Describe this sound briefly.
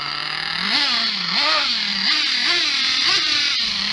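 Kyosho Nitro Mad Crusher's small two-stroke nitro glow engine idling steadily, revved in short blips that rise and fall in pitch.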